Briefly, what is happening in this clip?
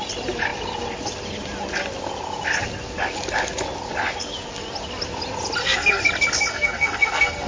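Vervet monkeys rustling and snapping twigs in dry bushes close to the microphone, many short scattered clicks and crackles.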